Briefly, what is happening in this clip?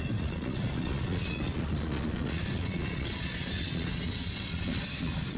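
Freight train cars rolling past close by: a steady rumble and clatter of steel wheels on the rails, with high-pitched wheel squeal that rises and fades several times.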